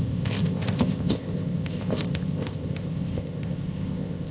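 Scalpel-type knife cutting a plastic zip tie, heard as faint, scattered ticks and small scrapes as the blade is worked down one side of the tie and then the other to trim it flush.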